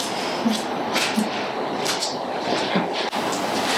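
Hair-cutting scissors snipping through wet hair, several short cuts about a second apart, over a steady background noise.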